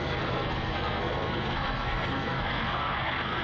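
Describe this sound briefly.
BNSF diesel freight locomotive's engine running with a steady low drone.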